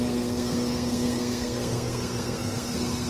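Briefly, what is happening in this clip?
Hexagon paper tube forming machine running: a steady motor hum with a high hiss over it.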